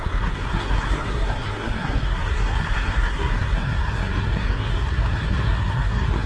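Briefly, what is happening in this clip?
BMW S1000RR's inline-four engine heard from the saddle under way.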